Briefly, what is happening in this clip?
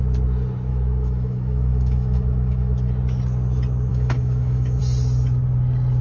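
MAN TGX 18.510 truck's diesel engine idling steadily.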